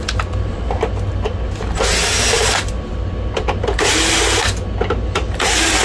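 12 V cordless drill-driver running in three short bursts of under a second each, backing screws out of a projector's lamp housing, with small clicks and knocks of handling between the runs.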